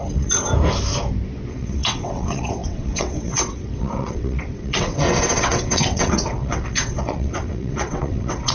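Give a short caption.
Scattered light clicks and taps of metal chopsticks and a spoon against bowls, with quiet chewing in between.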